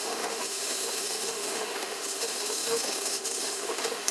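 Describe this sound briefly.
Kitchen faucet spraying a steady stream into a stainless steel sink while rubber-gloved hands rub and rinse under it. A few sharp knocks against the sink come through.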